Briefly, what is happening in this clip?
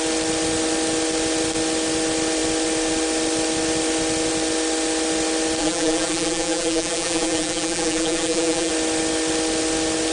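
Piston-engine helicopter idling on the ground while the engine warms up. Its steady noise fills the cabin, with a constant hum of several tones that does not change at all.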